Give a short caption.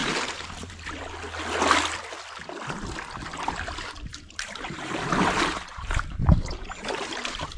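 Kayak paddle strokes in the water.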